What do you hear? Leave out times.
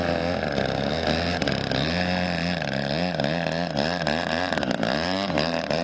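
The 120cc-class petrol engine of a Yak 54 radio-controlled aerobatic model plane in flight. Its pitch rises and falls throughout.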